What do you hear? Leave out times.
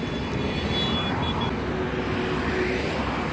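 Expressway traffic passing close by.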